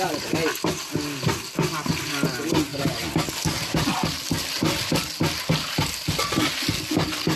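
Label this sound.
food mixing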